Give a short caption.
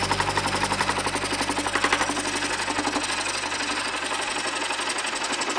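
Scroll saw running, its fine blade stroking rapidly up and down as it cuts a curve through a block of wood, a fast, even chatter.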